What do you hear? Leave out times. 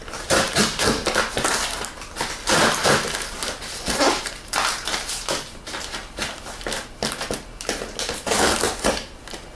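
A taped cardboard box being cut open and handled: irregular scraping, cutting and rustling of cardboard and packing tape.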